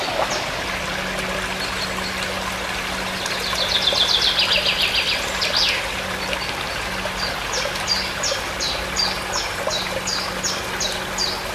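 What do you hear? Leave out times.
A woodland brook running steadily, with a songbird singing over it in runs of quick repeated high notes.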